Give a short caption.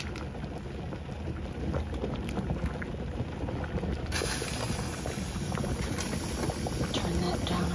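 Large stainless pot of heavily salted water at a rolling boil with pasta cooking in it: steady bubbling with many small pops.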